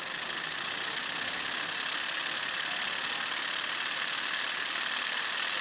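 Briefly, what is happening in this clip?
Transparent two-cylinder opposed micro air engine running on compressed air, at about 1000 rpm: a steady airy hiss of its exhaust with a faint mechanical hum.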